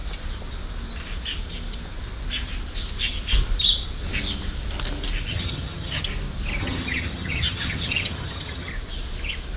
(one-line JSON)
{"title": "清水村, Nangan Township - Birdsong", "date": "2014-10-14 14:52:00", "description": "Birdsong\nBinaural recordings\nSony PCM D100+ Soundman OKM II", "latitude": "26.15", "longitude": "119.94", "altitude": "55", "timezone": "Asia/Taipei"}